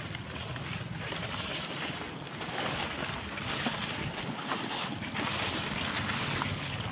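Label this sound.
rustling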